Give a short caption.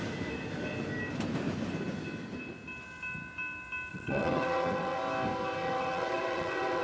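Double-stack intermodal freight cars rolling past close by, a steady rumble and clatter of steel wheels on rail.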